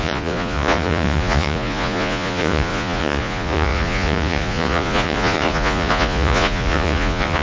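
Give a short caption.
Steady rain falling, a continuous hiss with many irregular sharp taps of drops landing close by.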